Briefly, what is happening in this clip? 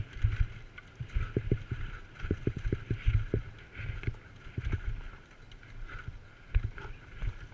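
Downhill mountain bike descending a rough, rocky trail at speed: the bike rattles and knocks over rocks and roots, over a constant rumble of tyres and rushing air on the camera.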